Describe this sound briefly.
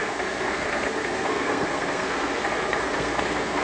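Machinery running steadily: a low engine drone under an even rushing hiss, growing slightly louder.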